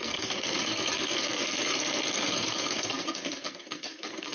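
Domestic straight-stitch sewing machine running a seam, a rapid, even clatter of needle strokes. It picks up speed in the first half second, then slows and stops near the end.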